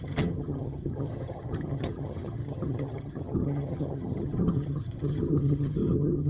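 Wind buffeting the camera's microphone on the deck of a sailing catamaran under way, with a low steady hum underneath; the buffeting swells in gusts over the second half.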